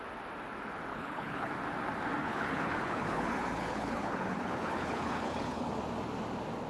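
A vehicle passing by out of view: a steady rushing noise with a low rumble that swells over a couple of seconds, holds, and fades again near the end.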